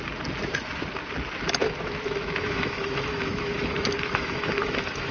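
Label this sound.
wind noise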